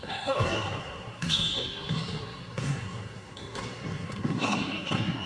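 The sounds of a basketball game in a sports hall: players shouting short calls, shoes squeaking briefly on the court, and a ball bouncing, all echoing in the hall.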